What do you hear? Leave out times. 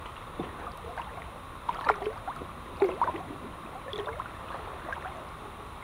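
Shallow stream water running and gurgling quietly.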